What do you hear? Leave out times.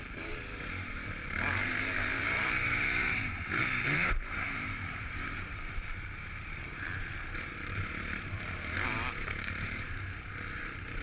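Honda CRF450's four-stroke single-cylinder engine revving up and easing off again and again as the motocross bike is ridden hard round the track.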